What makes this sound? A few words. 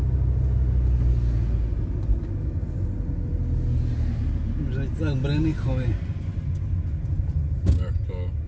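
car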